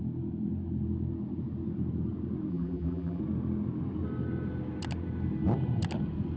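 Engines of a line-up of sport motorcycles, Honda 650 inline-fours among them, idling together as a steady low rumble. Three sharp clicks come about five to six seconds in.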